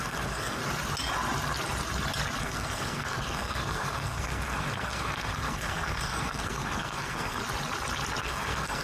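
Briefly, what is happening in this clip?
Pork and carrots frying in a wok, sizzling faintly as teriyaki sauce and liquid are poured over them.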